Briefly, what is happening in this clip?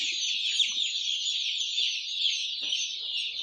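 A flock of hundreds of young chicks peeping together in a constant high-pitched chorus.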